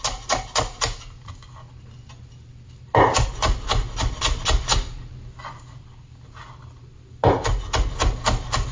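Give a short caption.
Vintage Chinese cleaver chopping red onion.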